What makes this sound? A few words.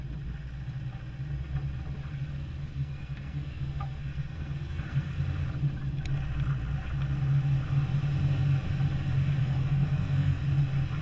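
vehicle engine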